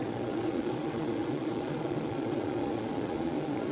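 Steady electric machine hum, fan-like, with a few low steady tones in it and no change in level.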